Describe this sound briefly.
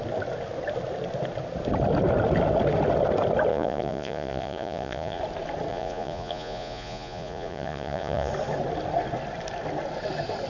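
Underwater sound of scuba divers' exhaled bubbles rushing and gurgling, heard muffled through an underwater camera.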